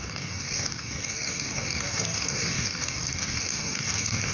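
Wood fire crackling and catfish sizzling on a metal grill grate: a dense, steady run of small crackles and hiss.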